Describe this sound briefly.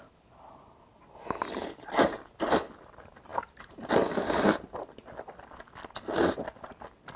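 Noodles from a bowl of Korean army stew being slurped and chewed: a few short slurps.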